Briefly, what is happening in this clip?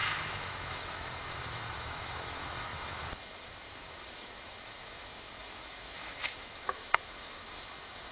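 Insects chirping steadily.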